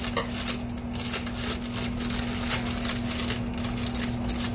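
Scissors snipping open a plastic bag of cake mix, with the bag crinkling: a few short, sharp snips and rustles over a steady low hum.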